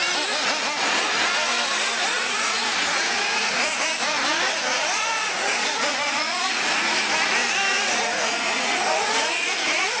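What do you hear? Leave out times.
Several 1/8-scale nitro RC buggies' small two-stroke glow engines running hard around the track, several high whines overlapping and rising and falling in pitch as the cars accelerate and brake through the corners.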